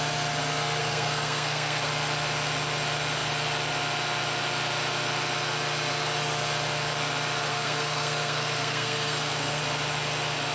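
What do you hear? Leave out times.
A Flowbee vacuum haircutter running.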